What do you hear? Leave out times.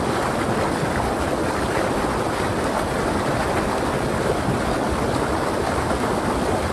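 Forest river rushing.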